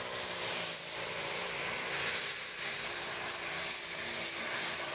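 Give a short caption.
Peterbilt pulling semi's diesel engine at full throttle dragging a weight sled, running loud and steady.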